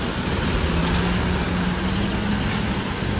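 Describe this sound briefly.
Street traffic: a van's engine running as it drives past close by.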